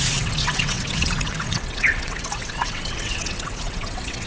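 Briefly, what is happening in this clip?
Water trickling and pouring into a basin as food is rinsed by hand, with scattered small clicks and a few sharper knocks.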